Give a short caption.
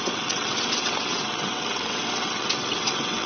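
Small engine on an outrigger fishing boat running steadily, an even mechanical drone, with a few faint clicks.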